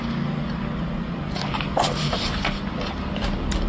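Coloring-book paper page being turned by hand: faint paper handling with a couple of light clicks about two seconds in, over a low steady hum.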